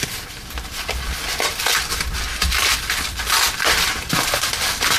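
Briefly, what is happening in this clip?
Battery packaging crinkling and tearing as a LiPo pack is unwrapped.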